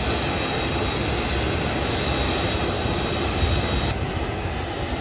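Steady jet aircraft noise: a low rumble with a thin high whine that drops away about four seconds in.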